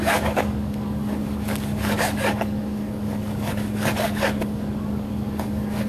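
Chef's knife slicing through soft food and knocking on a plastic cutting board, in short uneven runs of strokes every second or two, over a steady low hum.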